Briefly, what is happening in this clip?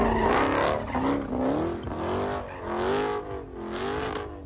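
A car drifting in circles, its engine revving up and down again and again as the spinning rear tyres squeal on the asphalt.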